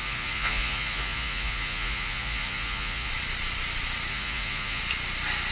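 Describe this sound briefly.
Two steaks sizzling steadily as they sear on the ribbed side of a hot cast iron griddle pan.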